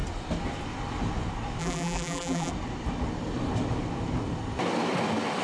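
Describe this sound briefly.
Streetcar running on its rails, heard from the driver's cab: a steady rumble of wheels on track and the running gear.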